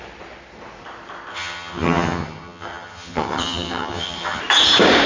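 Table tennis ball clicking off bats and table during a rally, the hits coming in quick succession with a few short high squeaks among them. Near the end a much louder burst of noise rises over the hits.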